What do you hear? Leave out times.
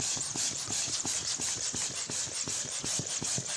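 Electric balloon inflator running and blowing up a balloon: a steady, rapidly pulsing hiss of air.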